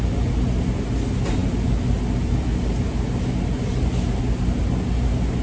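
A steady low mechanical hum, with two faint brief hisses about one and four seconds in.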